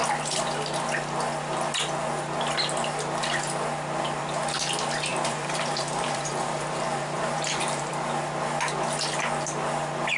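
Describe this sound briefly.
Pekin ducklings paddling and dabbling in shallow bathtub water, making scattered small splashes and drip-like ticks.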